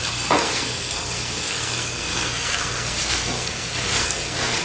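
Silicone spatula and gloved hand working a giant rolled omelette on a nonstick griddle pan: a few soft knocks and scrapes against the pan, over a steady low hum.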